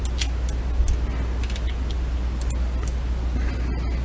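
Scattered light clicks of a computer mouse and keyboard, irregular and a few per second, over a faint steady hum and hiss.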